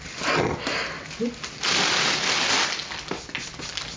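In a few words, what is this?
packaging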